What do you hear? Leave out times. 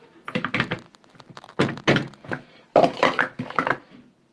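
Speed Stacks plastic sport-stacking cups being stacked up and down at speed on a mat: rapid runs of plastic clicks and clattering taps, in quick bursts with short gaps between moves.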